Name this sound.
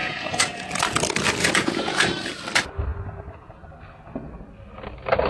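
food crunching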